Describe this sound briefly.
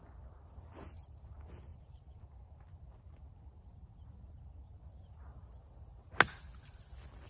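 Footsteps on pine straw.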